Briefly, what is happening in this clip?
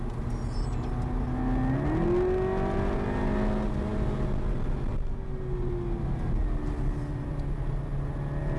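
Seat Leon Cupra 280's turbocharged 2.0-litre four-cylinder engine heard from inside the cabin under hard driving, its note climbing and dropping several times as the car accelerates and slows for corners, over a steady low road rumble.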